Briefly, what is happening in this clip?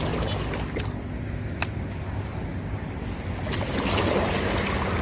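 Wind noise on the microphone over gentle lapping of calm seawater at the shore.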